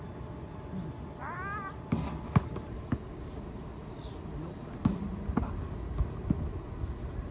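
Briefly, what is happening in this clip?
Basketball bouncing on an outdoor asphalt court: irregular dribbles and thuds of play.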